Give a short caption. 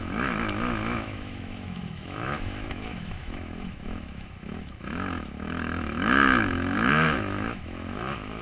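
Motocross bike engine heard from an onboard camera, revving hard and easing off again and again in rising and falling sweeps as the rider accelerates and brakes around a dirt track, with several louder surges.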